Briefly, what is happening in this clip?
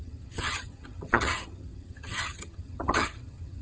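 Paper pages of a softcover workbook being turned by hand.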